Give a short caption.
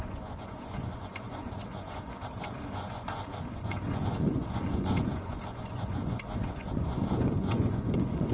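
Wind buffeting and road rumble picked up by a handlebar-mounted GoPro Hero 2 on a moving bicycle, a steady low rushing that swells and eases, with many small clicks and rattles through the handlebar mount.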